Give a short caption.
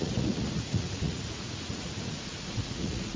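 Heavy rain pouring onto banana leaves and trees.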